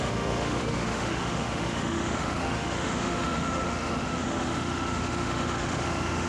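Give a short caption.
Water rushing and splashing along a kayak's hull as it moves through a creek's current, with wind buffeting the microphone.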